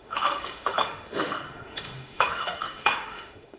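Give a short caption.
Dishes and cutlery clinking and clattering while eating, with irregular sharp knocks, some with a short ring.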